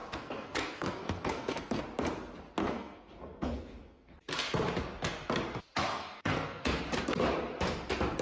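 Plastic water bottle tumbling and bouncing down wooden stairs: an irregular run of many thuds and knocks, some in quick clusters.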